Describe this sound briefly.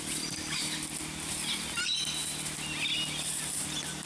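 Birds chirping and calling throughout, many short high calls scattered over a steady low hum.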